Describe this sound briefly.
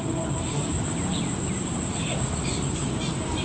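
Steady high-pitched insect drone over outdoor background noise, with scattered short bird chirps.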